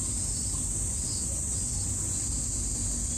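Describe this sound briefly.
Cicadas calling in chorus: a steady, high, sizzling hiss.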